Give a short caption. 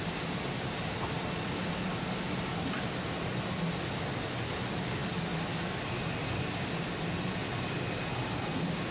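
Steady machine noise of a paper cutting line running: a Wohlenberg 137 guillotine with its jogger and Transomat unloader, with a low pulsing hum and a faint thin whine that comes and goes.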